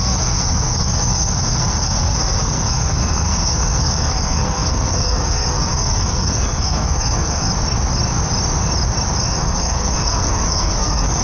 Used H4n for recording
Ambience High Park Toronto Early Evening August 19, 2021
Cricket and Insect Buzzing
Background Traffic
Helicopter Above starts around 1:21
Park, Background, High, Crickets, Buzzing, Field, Helicopter, Traffic, Insect, Recording, Ambience, above